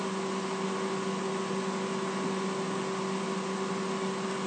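Steady electrical hum: a few constant low tones under an even hiss, unchanging throughout.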